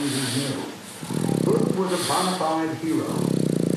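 Boston Terrier snoring in its sleep, breathing in a slow cycle of about two seconds per breath. Each snore rattles, and the loose lips flutter and bubble as it breathes out.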